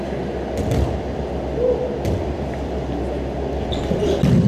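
Dodgeballs thudding on a gym's wooden floor and walls, a few separate hits with the loudest about four and a half seconds in, over a steady low hum of the hall.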